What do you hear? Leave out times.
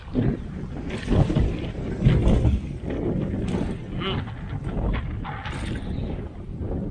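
Wind rumbling on the microphone while a hooked fish thrashes and splashes at the water's surface.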